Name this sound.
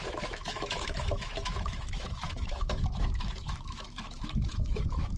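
water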